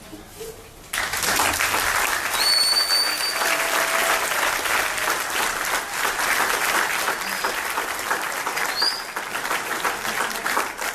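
Audience clapping, starting suddenly about a second in and going on steadily, with a few short high whistles over it.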